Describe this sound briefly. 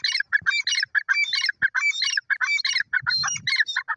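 Grey francolin calling.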